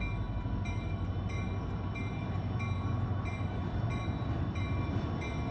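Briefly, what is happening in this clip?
CN freight train rolling steadily past, its railcars making a continuous rumble as they cross a river bridge, with a faint high ringing that pulses in an even rhythm.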